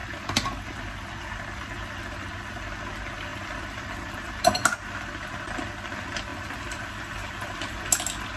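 Clams simmering in olive oil and white wine in a stone-coated pan over high heat, a steady sizzle, broken three times by clicks of silicone-tipped tongs and clam shells against the pan as opened clams are lifted out; the loudest click comes about four and a half seconds in.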